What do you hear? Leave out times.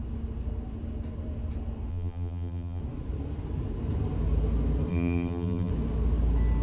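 Diesel engine of a Mercedes-Benz Citaro G C2 articulated bus, heard from inside the cabin, idling with a steady low hum while the bus stands.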